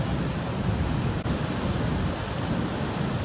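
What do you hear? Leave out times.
Steady outdoor rushing noise of wind and churning water, with a low rumble that rises and falls throughout.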